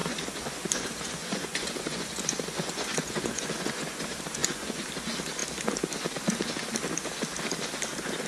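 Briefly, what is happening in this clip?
Footsteps crunching through snow, a continuous irregular crunch, with a few sharp clicks mixed in.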